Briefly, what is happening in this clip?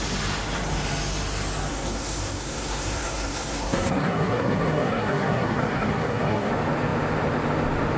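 Loud, steady machinery noise of a packaging line running cartons on a conveyor: a hiss over a low hum.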